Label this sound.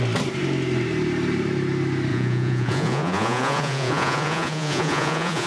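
car engine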